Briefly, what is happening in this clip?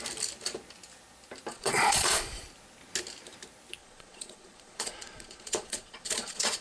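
Small screws being tightened with a hand screwdriver into a carbon-fibre quadcopter frame bracket: scattered light clicks and ticks of the driver and hardware in short clusters.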